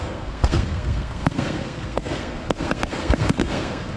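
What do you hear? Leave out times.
Aerial fireworks shells bursting overhead.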